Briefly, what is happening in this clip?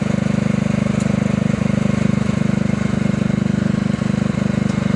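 Lawnmower engine running steadily.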